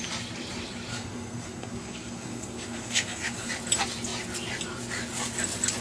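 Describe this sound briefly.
Boston terriers playing chase: scattered quick clicks and scuffles with dog whimpers, over a steady low hum.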